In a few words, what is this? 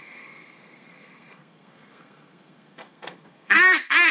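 duck call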